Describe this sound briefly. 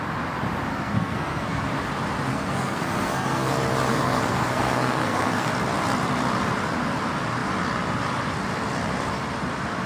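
Steady outdoor rumble of traffic with a Hyundai Rotem Series 2000 electric metro train approaching in the distance.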